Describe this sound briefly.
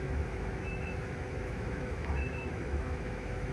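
Inside a city bus: the steady rumble and hum of the bus running as it moves slowly.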